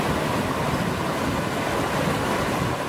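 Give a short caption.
Waterfall rushing over rocky rapids, a loud, steady rush of water.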